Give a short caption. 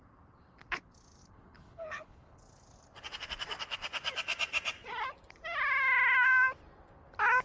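A cat's short meows and chirps, one after another.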